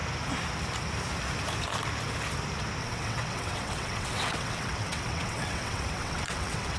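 Steady forest ambience with a constant high insect drone, broken by three short sharp crackles about two seconds apart, from handling leaves and food over dry leaf litter.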